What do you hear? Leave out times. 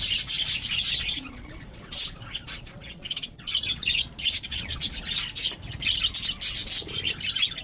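A flock of budgerigars chattering.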